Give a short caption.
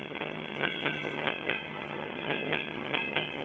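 Freight train's open wagons rolling past close by: a steady rumble with rapid clicks of wheels over the rail joints and short high metallic squeals now and then.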